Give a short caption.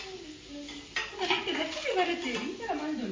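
Food sizzling in a hot pan while a metal spoon stirs it, with repeated sharp clinks and scrapes of the spoon against the pan. Voices come and go in the background.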